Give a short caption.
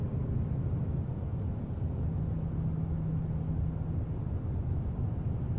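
Steady low rumble of a Yutong coach's engine and tyres, heard inside the passenger cabin while cruising on a motorway.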